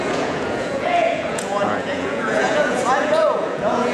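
Indistinct voices and shouts of spectators echoing in a gym hall, with a single sharp click about one and a half seconds in.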